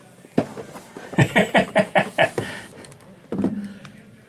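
A short burst of laughter, about six quick 'ha' pulses, with a click before it and a thud near the end.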